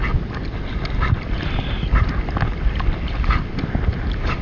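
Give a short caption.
Lake water sloshing and lapping against a GoPro housing strapped to a swimming dog's lifejacket.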